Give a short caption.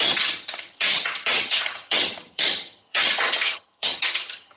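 Restored vintage meat axe chopping a thin wooden stick against a wooden stump block.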